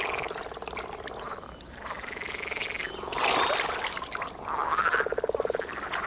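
Common frogs (grass frogs) croaking in a chorus of low, pulsing calls, with a fast run of pulses near the end. About three seconds in there is a splash as a frog lands in the water.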